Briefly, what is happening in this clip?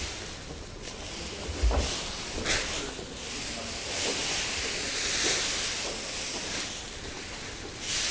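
Fresh green hop cones rustling as they are tipped out of a hessian sack onto the kiln floor, with boots shuffling through the loose hops.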